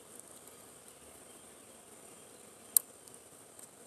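Windshield wiper blade being pried at with a small tool to free its rubber insert from the groove, giving one sharp click about three seconds in. Under it, a faint steady high buzz of insects.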